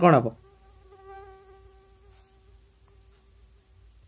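A faint, steady buzzing tone that starts just after a brief spoken phrase, holds one pitch for about three seconds, then fades out.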